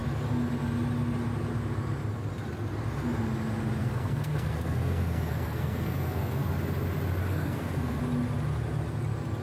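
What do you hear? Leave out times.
Heavy vehicle driving, its engine making a loud, steady low rumble heard from inside the cab, with a faint high whine that rises and falls in pitch.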